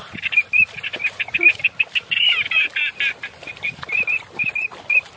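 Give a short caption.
Birds calling in quick, even series of short high chirps, over splashing as a person wades through shallow water.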